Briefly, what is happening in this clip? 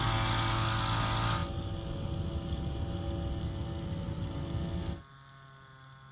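Small two-stroke engine of a motorized backpack mist-blower sprayer running steadily at working speed while spraying.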